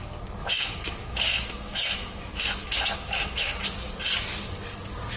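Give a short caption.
Aerosol carburetor cleaner sprayed in a quick series of short hissing bursts, about fifteen in all, through a straw nozzle into the small fuel passages of a Suzuki TS185ER carburetor, flushing out the passages during a clean.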